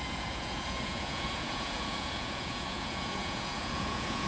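Twin-section 2TE116 diesel locomotive passing close by under load, its V16 diesel engines running hard with a steady high whine over the low engine noise, slowly getting louder.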